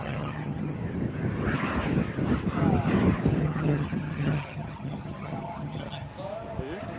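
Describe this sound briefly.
Twin JetCat P200 turbojets of a Cri-Cri microjet in flight.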